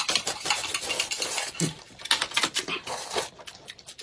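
Noodles being slurped with a long hissing draw, then chewing and chopsticks clicking against plates.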